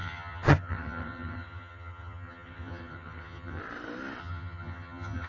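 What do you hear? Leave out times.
Dirt bike engine revving up and down over and over as it is worked through the course.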